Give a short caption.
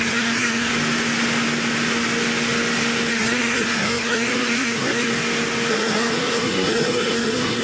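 A Mikron VCE800ProX CNC milling machine's spindle running while a small end mill cuts a metal plate.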